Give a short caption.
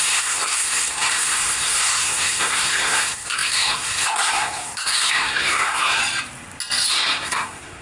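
Evaporated milk sizzling in hot butter in a stainless steel wok while a metal ladle stirs and scrapes against the pan.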